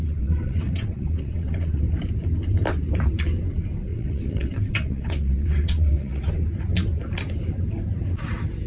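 Close-miked chewing of rice and stew, with irregular wet mouth clicks and smacks, one sharper click about two and a half seconds in.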